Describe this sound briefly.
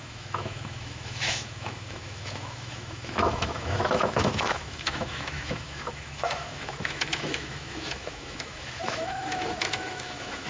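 Insects buzzing steadily at a high pitch, with scattered knocks and clicks.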